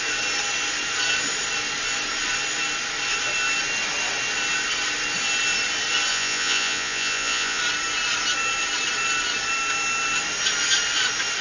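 Dental drill running steadily with a high whine and hiss as it cuts away decay to open a carious molar for a root canal. A few faint clicks come in the second half.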